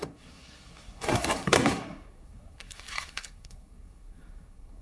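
A loud dull thud-like noise about a second in, followed by a few faint short knocks, over a quiet indoor hush in a film soundtrack.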